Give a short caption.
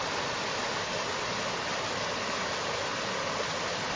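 A small rocky river rushing and splashing down over rocks in cascades.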